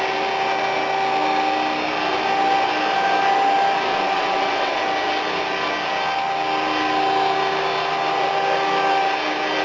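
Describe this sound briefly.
Small electric RC helicopter (Esky 005 CP2 with a shaft-driven King tail and a brushless motor) hovering, its motor, gear and rotor whine running steadily with the pitch wavering slightly as the pilot corrects its position.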